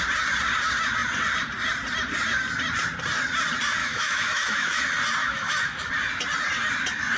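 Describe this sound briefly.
A large flock of crows cawing all at once, many overlapping calls merging into a continuous din that never breaks.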